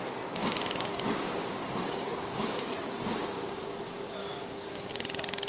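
400 W pulsed laser welder firing in bursts of rapid, even clicks, about half a second in and again near the end, as it spot-welds an aluminium channel letter's side strip to its face. Underneath runs the machine's steady hum.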